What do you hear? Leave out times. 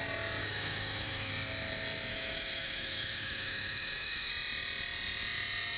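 Chop saw cutting aluminum tubing.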